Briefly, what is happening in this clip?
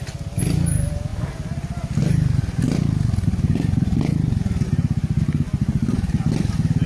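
Small off-road motorcycle engine running on a muddy trail, its revs rising and falling over and over, with knocks and rattles from the bike over rough ground.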